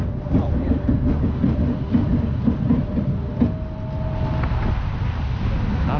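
Spinning roller coaster car running along its track: a steady low rumble with rapid rattling clatter from the wheels and car, then a faint whine for about a second after the middle.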